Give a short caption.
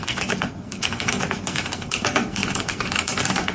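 Fast, continuous typing on a Razer BlackWidow mechanical keyboard with Kailh Orange key switches, tactile switches without a click.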